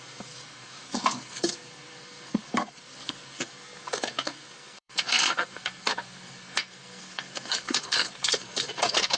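Small sewing supplies being handled and put away in a sewing kit: irregular clicks and light rattles, a few at first, then a busy clatter in the second half.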